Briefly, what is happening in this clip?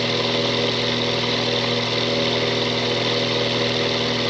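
Mini mill spindle running at a steady speed as a 30-degree carbide end mill cuts the angled wall of a slot.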